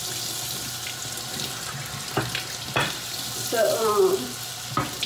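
Kitchen faucet running steadily, water splashing onto a bamboo board held under the stream, with a few sharp knocks as the wooden board is handled in the sink.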